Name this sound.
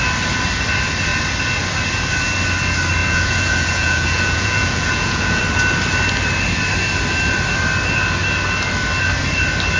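crossing bell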